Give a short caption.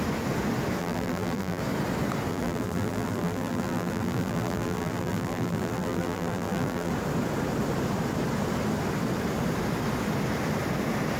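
River water rushing over a low weir at high water, a steady, unbroken rush of churning flow.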